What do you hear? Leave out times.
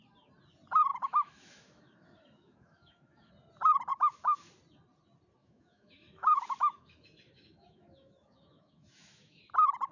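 Zebra dove (perkutut) cooing. First comes a quick run of about ten staccato notes.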